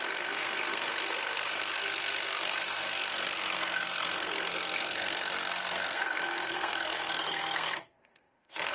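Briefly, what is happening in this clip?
Milwaukee M12 Fuel Surge hydraulic impact driver driving a half-inch twist bit into pressure-treated wood.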